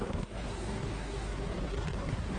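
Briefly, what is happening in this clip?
Walkera F210 racing quadcopter's brushless motors and propellers whining, the pitch rising and falling with the throttle.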